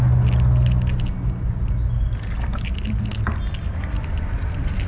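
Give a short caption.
Cats eating cat food, chewing and crunching in rapid, irregular clicks.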